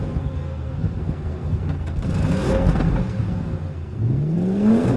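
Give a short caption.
Performance SUV engines idling at a drag-race start line, a steady low drone.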